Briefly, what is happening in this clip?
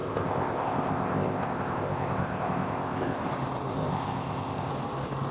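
Kawasaki motorcycle engine running under way.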